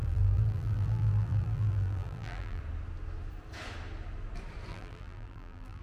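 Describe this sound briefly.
City street traffic: a steady low rumble of car and bus engines passing.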